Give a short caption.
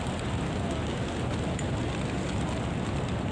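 Steady rain-like rush of outdoor noise.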